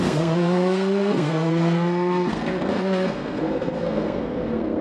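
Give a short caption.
Rally cars, among them Ford Fiesta R5s, driven flat out through corners: engine notes climbing and falling in quick succession as the drivers shift up and down.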